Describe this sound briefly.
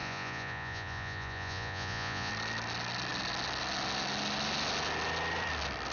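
Motorcycle engine pulling uphill, its note climbing and falling.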